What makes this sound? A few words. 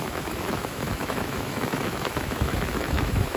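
rain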